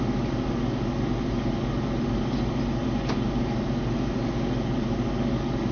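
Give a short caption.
Steady low hum of a running computer, even and unchanging, with a few faint clicks.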